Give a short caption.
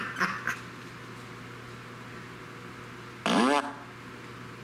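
T.J. Wisemen Remote Controlled Fart Machine No. 2 playing recorded fart sounds through its speaker. There are about ten separate farts with short gaps between them; some are long and sputtering with a wavering pitch, others short.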